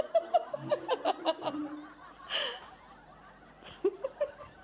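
Stifled laughter: a quick run of short giggles over the first couple of seconds, then a breathy burst and one short voiced laugh.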